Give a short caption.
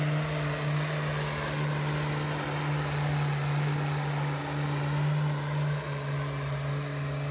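Case IH pro stock pulling tractor's diesel engine at full throttle, dragging the weight sled down the track.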